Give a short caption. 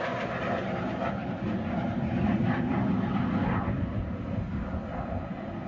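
CF-18 Hornet fighter jet's twin turbofan engines rushing past overhead.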